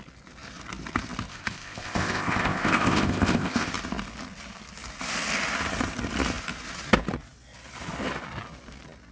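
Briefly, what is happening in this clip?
A soapy, water-soaked sponge pressed and squeezed by gloved hands in a basin of sudsy water.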